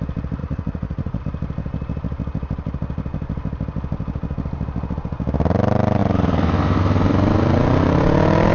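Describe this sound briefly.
Honda CBR125R's single-cylinder four-stroke engine under way with loud wind and road noise.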